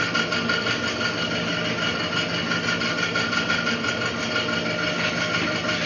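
A steady machine hum with a constant high whine in it, unchanging throughout, and a short hiss about five and a half seconds in.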